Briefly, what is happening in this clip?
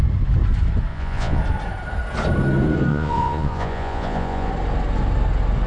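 Refuse truck under way.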